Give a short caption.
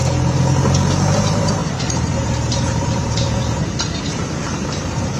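An engine idling steadily, with a low even hum, and scattered light clicks of concrete paving blocks being handled.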